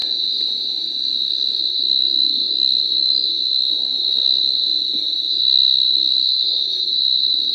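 Night insects, crickets by their sound, trilling in a steady, unbroken high-pitched chorus.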